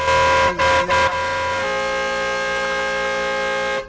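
Loud horn sounding: three short blasts, then one long steady blast that cuts off abruptly.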